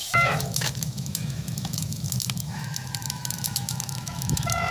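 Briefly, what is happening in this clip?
Hands working wet dough in a metal pot.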